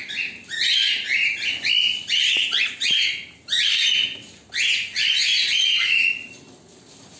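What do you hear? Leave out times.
Cockatiels chirping: repeated short, high calls coming in quick clusters, with a couple of brief pauses.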